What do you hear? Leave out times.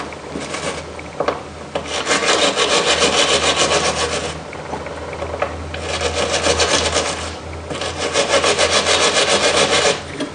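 Small hand wire brush scrubbing rust off a coin.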